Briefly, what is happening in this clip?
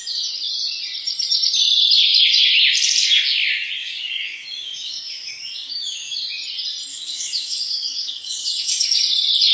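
Birdsong soundtrack.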